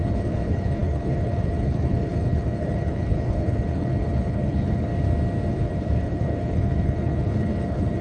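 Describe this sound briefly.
Steady jet noise of a Boeing 787-10 airliner during its takeoff.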